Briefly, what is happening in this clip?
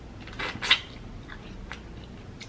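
Close-miked chewing of rambutan flesh: soft wet mouth clicks.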